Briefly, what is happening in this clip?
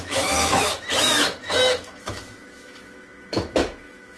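Cordless drill driving screws into wood in several short stop-start runs, its motor pitch wavering as the screws bite.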